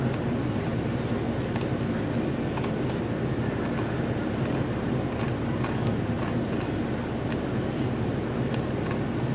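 Metal quill-pen nib ticking and scratching on glass in light, irregular clicks as fine enamel lines are drawn, over a steady low hum.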